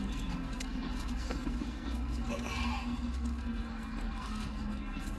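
A steady engine drone with a low rumble, its pitch drifting slowly lower, and a few light clicks.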